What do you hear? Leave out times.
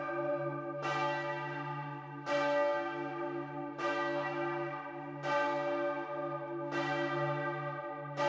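Full peal of large bronze church bells cast by Grassmayr, swinging and sounding close up in the bell tower.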